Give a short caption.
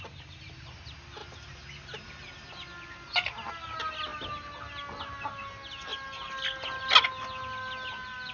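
Young chickens clucking and pecking at chopped greens in a tyre feeder, with quick soft ticks and chirps.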